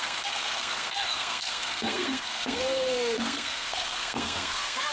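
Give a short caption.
Minced garlic and chili sauce sizzling in hot fat in a large aluminium pan, with a metal ladle stirring and clicking against the pan.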